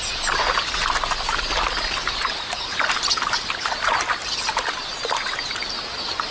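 Water splashing in many irregular bursts as helmeted terrapins grab at drinking birds, over the high calling of a flock of red-billed quelea.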